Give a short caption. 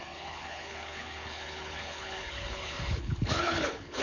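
The small electric motor of a Force1 Velocity H102 RC boat whining as it spools up and holds a steady high pitch.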